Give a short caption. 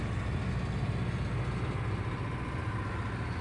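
Bus engine running steadily as the bus drives, a constant low drone with road noise, heard from inside the driver's cab.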